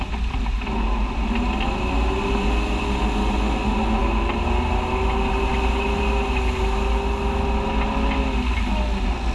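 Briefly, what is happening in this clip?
Side-by-side UTV engine running as the vehicle drives along.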